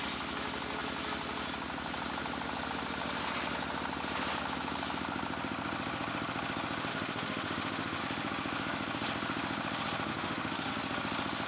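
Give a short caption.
Homemade belt-driven circular sawmill ripping teak heartwood lengthwise over the steady drone of the engine driving it. The hissing cut comes and goes.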